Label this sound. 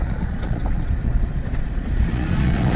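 4x4 engine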